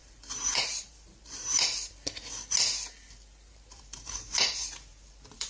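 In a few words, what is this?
knife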